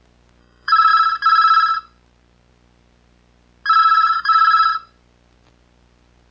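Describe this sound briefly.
Push-button desk telephone ringing.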